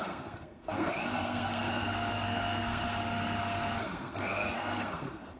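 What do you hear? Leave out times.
Electric countertop blender running on a thick mango shake in three runs.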